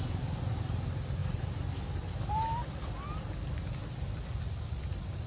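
Steady high-pitched insect drone over a low rumble, with two short rising chirps around the middle.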